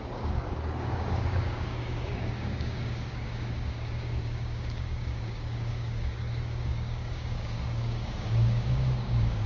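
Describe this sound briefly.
Road traffic.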